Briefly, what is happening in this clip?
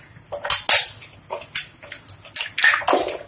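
Eggs frying in hot oil in a frying pan, sizzling and spattering in irregular crackles. Mixed in are sharp taps of a steel spoon cracking an egg shell open, and the eggs dropping into the oil.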